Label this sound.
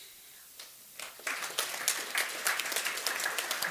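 audience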